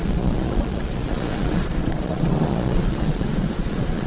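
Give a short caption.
Thunder from a supercell rumbling almost without pause, swelling and fading in long rolls, over a steady hiss of rain.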